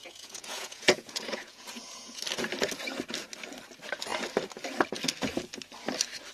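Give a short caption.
A metal blade scraping and picking at wet, crumbly rock around a crystal: irregular scratching and crunching with many small clicks.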